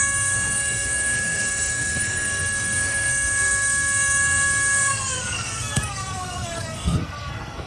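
Federal Signal Model 2 electromechanical siren holding a steady high wail, then winding down from about five seconds in, its pitch falling steadily. Two short low thumps come near the end.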